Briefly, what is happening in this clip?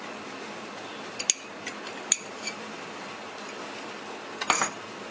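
A few short, light clinks and knocks of a steel spoon, a ceramic mug and a stainless-steel mixer-grinder jar as milk is spooned onto cashews.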